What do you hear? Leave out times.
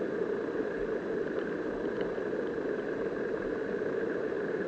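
Steady, muffled rush of flowing river water heard by a submerged camera.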